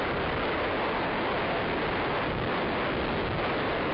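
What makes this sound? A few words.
wind noise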